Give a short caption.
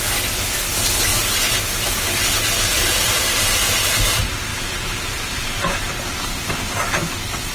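Water at a rolling boil around broccoli and cauliflower florets in a pan.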